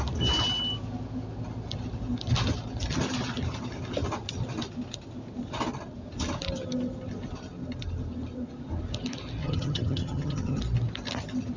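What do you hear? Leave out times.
Scania OmniCity city bus on the move, heard from inside the passenger cabin: the diesel engine's low rumble rising and easing with the driving, with interior panels and fittings rattling and clicking throughout.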